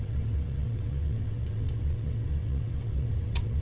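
A few faint, scattered clicks of the wing on a 1:18 diecast sprint car being worked back onto its mounts, heard over a steady low hum.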